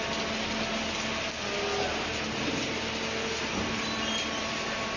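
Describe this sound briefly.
A cardboard baler and its inclined feed conveyor running: a steady mechanical din with a constant hum underneath.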